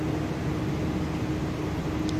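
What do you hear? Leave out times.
Steady machine hum of a stationary passenger train standing at a platform, with one constant tone, the kind of sound made by the coaches' air-conditioning and electrical equipment.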